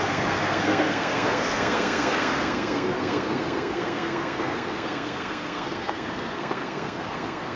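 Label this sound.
ambience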